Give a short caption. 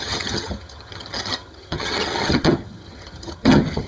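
Unboxing noises: a cardboard shoebox and a boot bag handled, and crumpled tissue paper crinkling and rustling as a football boot is unwrapped. A few sharp knocks stand out.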